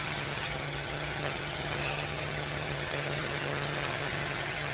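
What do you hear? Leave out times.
Tractor engines running and being revved.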